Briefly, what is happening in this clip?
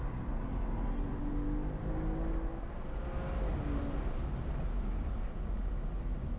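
2023 BMW M2's twin-turbo straight-six engine under hard driving, heard from inside the cabin over steady road and wind noise. Its pitch climbs and falls again and again as the revs rise and drop through the corners and gear changes.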